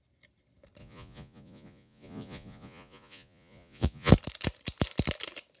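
A plastic toy Pokeball handled and pried at its seam: faint rubbing and scratching of the plastic, then a quick run of loud sharp cracks and clicks about three and a half seconds in.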